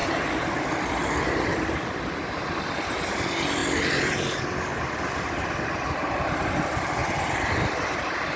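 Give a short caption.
Road traffic on a city avenue: cars passing one after another, the sound swelling and fading with each.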